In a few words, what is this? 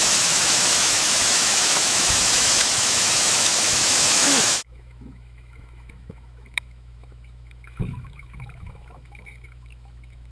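stream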